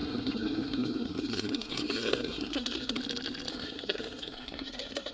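Just-boiled water pouring from a stainless steel electric kettle into a Stanley stainless steel vacuum food jar. The pouring note rises slowly as the jar fills, and the pour eases off toward the end.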